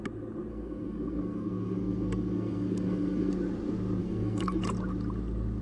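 Idling boat motor: a steady low hum under wave wash, with a few sharp clicks of water about five seconds in.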